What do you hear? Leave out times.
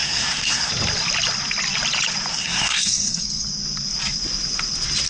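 Water trickling and dripping lightly around a fishing kayak, with scattered small ticks and a few sharper clicks or drips.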